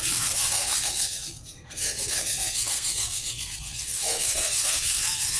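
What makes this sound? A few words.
whiteboard eraser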